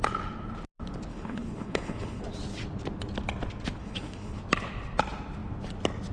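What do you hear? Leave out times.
Pickleball rally: paddles striking the hard plastic ball in sharp, ringing pops, a dozen or so at irregular intervals with fainter taps between, over a steady low wind rumble.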